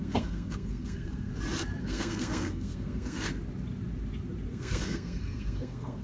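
Metal soap master mold turned by hand and slid across a tabletop: a few short rubbing, scraping sounds and a click under half a second in, over a low steady hum.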